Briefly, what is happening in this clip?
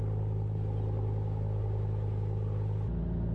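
A charter boat's engine running steadily, a constant droning hum. Its pitch and tone change suddenly a few times.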